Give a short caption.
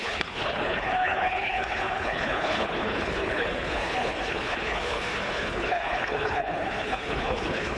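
Ice-rink crowd noise during a youth hockey game: spectators talking and calling out over a steady haze of arena sound.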